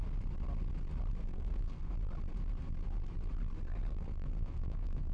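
Loud, steady low rumble inside the passenger cabin of an Airbus A380, from its engines and airframe.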